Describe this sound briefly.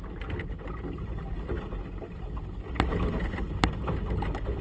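Dull, steady rumble of wind and choppy harbour water around a small motorboat, with waves knocking against the hull.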